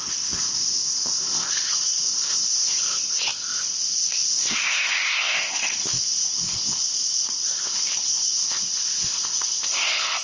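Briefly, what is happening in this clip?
Steady high-pitched insect chorus from the mangrove river bank, with a few sharp clicks scattered through it.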